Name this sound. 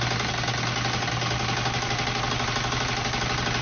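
sewing machine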